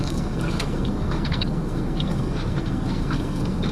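A person chewing a bite of breaded Nashville hot mozzarella stick with the mouth close to the microphone: soft wet mouth sounds and small scattered crackles of the fried coating, over a steady low hum.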